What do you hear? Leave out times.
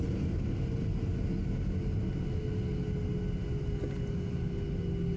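Boeing 737-800 cabin noise during the landing rollout, heard from a seat over the wing.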